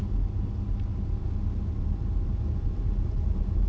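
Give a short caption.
Steady low rumble of a vehicle's engine and tyres on a slushy highway, heard from inside the cabin, with a faint steady whine above it.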